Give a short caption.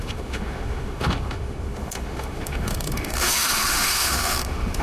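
Handling noise of a fishing rod and spinning reel on a drifting boat: scattered clicks and rubbing over a low steady background of water and wind.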